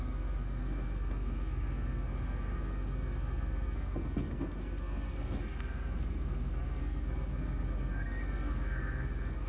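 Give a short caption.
John Deere 4555 tractor's six-cylinder diesel engine idling steadily.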